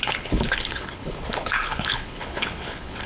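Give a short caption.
Close-miked mouth sounds of a person eating chicken saag and curry with naan by hand: wet chewing, lip smacks and irregular sharp clicks.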